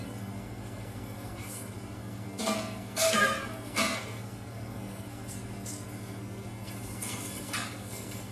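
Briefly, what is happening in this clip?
Chopped garlic sizzling in hot oil in a stainless steel pot on a gas burner, over a steady low hum.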